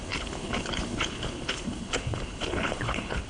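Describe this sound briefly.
Close-miked chewing of noodles in black bean sauce.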